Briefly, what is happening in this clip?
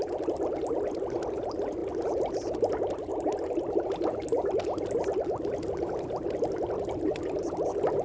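A steady, dense crackle of countless tiny clicks, dull and muffled in tone, running without a break.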